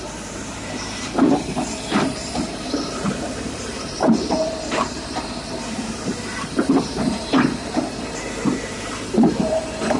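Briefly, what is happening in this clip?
Hakki Pilke 2X firewood processor running, a steady machine noise with split firewood pieces knocking and clattering as they come off the splitting wedge and ride the conveyor.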